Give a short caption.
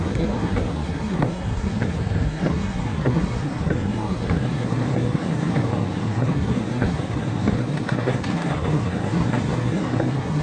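Rain pattering on a car's windshield and roof, heard from inside the cabin, with many sharp taps of single drops. Under it runs a low steady rumble from the car driving through the flooded road.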